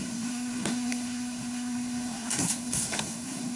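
Steady hum of a small motor or electrical appliance, with one sharp click about half a second in and a few light knocks and rustles near the end.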